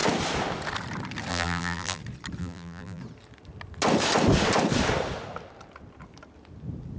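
Two shots from a SIG Sauer 556xi rifle in 5.56, one at the start and another about four seconds later, each trailing off in a fading echo, with a few faint clicks in between.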